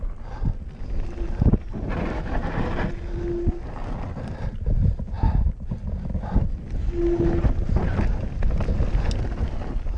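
Cube Stereo full-suspension mountain bike descending a dirt singletrack at speed: tyres rumbling over dirt and roots, the bike rattling over bumps, and wind buffeting the camera microphone. Three brief squeals come through it, near the start, around the middle and about two-thirds of the way in.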